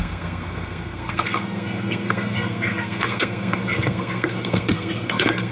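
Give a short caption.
Kitchen knife chopping garlic cloves on a wooden cutting board: a few sharp, irregular knocks over a steady low hum.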